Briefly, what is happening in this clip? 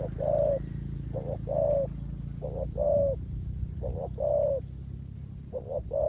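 Spotted dove cooing.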